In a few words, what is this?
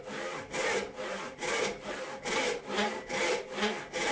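frame saw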